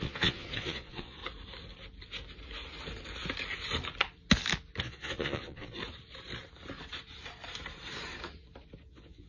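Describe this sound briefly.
Paper and cardboard packaging being handled.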